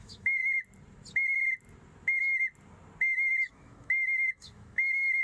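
A whistle blown in six short trilling blasts, about one a second, all at the same high pitch. It is a feeding signal meant to teach hand-reared fledglings to recognise feeding time.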